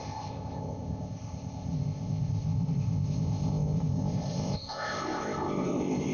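GE CC206 diesel-electric locomotive hauling a passenger train by: its air horn sounds a multi-tone chord that fades about half a second in, then sounds again for under two seconds about four and a half seconds in. Between the blasts the diesel engine drones as it nears, and wheel-on-rail noise grows louder as the locomotive and coaches pass.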